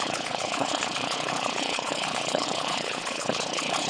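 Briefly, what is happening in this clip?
Puch Maxi moped's 50 cc single-cylinder two-stroke engine running on a test bench during a test run.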